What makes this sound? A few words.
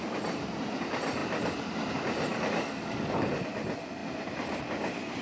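train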